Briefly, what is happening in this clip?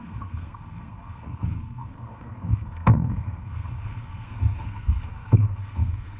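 Wind buffeting the microphone of a camera mounted on a moving outrigger canoe, a low rumble that rises and falls, over the wash of water along the hull. A few sharp knocks sound at intervals.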